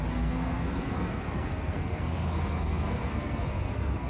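Steady low rumble and hiss of a running vehicle or passing road traffic, with a low hum underneath, fading a little just after the end.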